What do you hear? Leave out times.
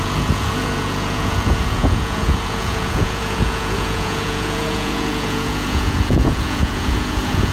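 Boat travel lift's engine running steadily.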